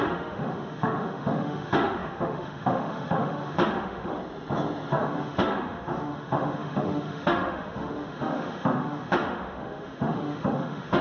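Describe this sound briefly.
Hand-held frame drum beaten in a steady, slow ceremonial rhythm.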